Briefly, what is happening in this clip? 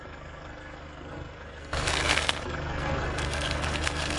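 Car engine idling while a tyre rolls over and crushes objects.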